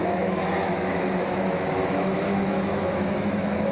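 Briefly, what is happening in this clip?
A pack of saloon stock car engines running at high revs together, their pitches wavering as the cars race around the oval.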